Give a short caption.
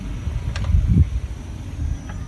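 Outdoor ambience of bushes.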